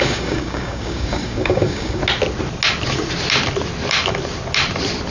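Screwdriver turning a screw through a rubber foot into an end-grain cherry cutting board, giving a sharp click about every two thirds of a second from about one and a half seconds in.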